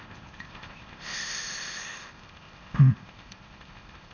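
A man breathing out heavily for about a second, like a sigh. A short falling grunt follows about two and a half seconds in.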